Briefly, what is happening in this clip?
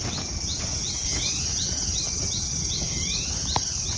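Insects buzzing steadily in tropical forest undergrowth.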